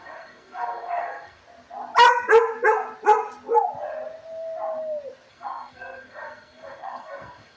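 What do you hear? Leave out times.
Many shelter dogs barking over one another in a kennel block.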